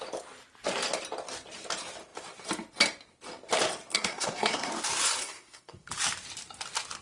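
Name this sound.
soundtrack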